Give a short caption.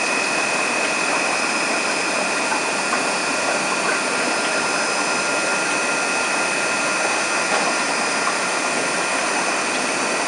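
Aquarium equipment running: a steady hiss with a few thin, high whining tones held at a constant pitch.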